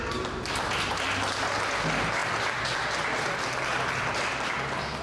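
Audience applauding: many hands clapping together in a dense patter that eases slightly near the end.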